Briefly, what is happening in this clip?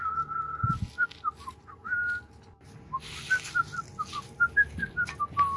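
A person whistling a tune of short notes and two long held ones, over the scrape and crunch of a spade cutting into leaf-covered turf.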